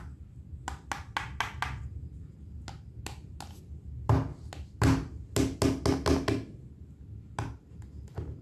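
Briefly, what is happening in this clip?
Play-food cutting set: a wooden toy knife tapping and clicking against a hard plastic toy tomato in the hands, in quick runs of sharp clicks.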